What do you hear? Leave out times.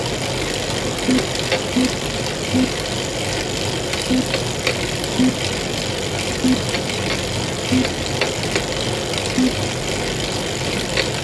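Elite Real Turbo Muin B+ bike trainer running under a pedalling rider.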